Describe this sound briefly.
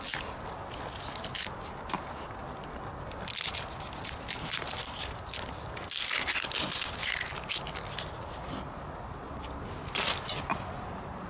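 Hands handling and cutting food on a metal cooking-pot lid: irregular crinkling, tearing and crackling of wrapping.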